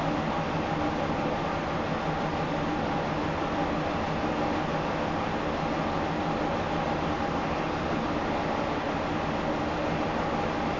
Sound effects > Other mechanisms, engines, machines
250812 105554 PH Large ventilation system
Large ventilation system. (loopable) I recorded this large ventilation system from the fitting room of Unitop department store, located near Calapan city (Oriental Mindoro, Philippines). Recorded in August 2025 with a Zoom H6essential (built-in XY microphones).